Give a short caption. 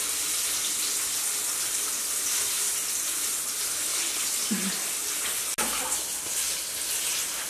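Steady sizzling hiss of chicken frying in hot oil, with a few faint soft ticks from hands pressing crumb coating onto the meat.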